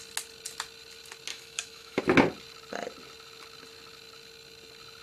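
Small plastic drill pots and scissors handled on a tabletop: a run of light clicks over the first two seconds, then a louder clatter and a softer one, then only a faint steady hum.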